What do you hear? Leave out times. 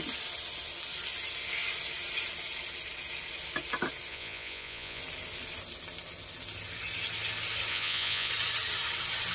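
Beef slices sizzling loudly in a hot wok with sautéed garlic and onion.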